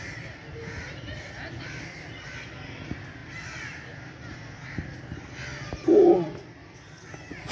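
Crows cawing and small birds chattering in the background, with one loud, short call close by about five and a half seconds in.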